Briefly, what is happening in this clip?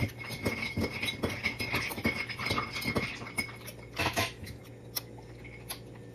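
Scattered clicks and knocks of spoon, eggshell and ceramic plate while balut eggs are eaten.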